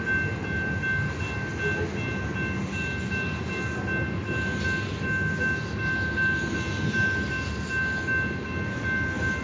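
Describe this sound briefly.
Freight train of loaded covered hopper cars rolling through a grade crossing: a steady rumble with rhythmic clacking as the wheels cross the rail joints. Through it runs a steady, ringing, repeating tone from the crossing warning bell.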